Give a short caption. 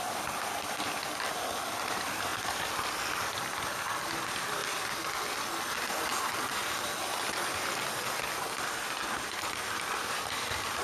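HO-scale model trains running on track: a steady hiss of wheels and motors with many scattered clicks.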